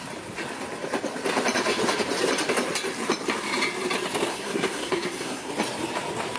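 Weight-loaded push trolley on small hard wheels rolling fast over concrete, a steady clattering rattle that gets louder about one and a half seconds in.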